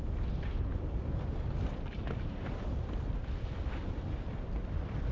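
Wind buffeting the microphone of a camera carried fast downhill by a skier, with the hiss and brief scrapes of skis running over groomed, packed snow.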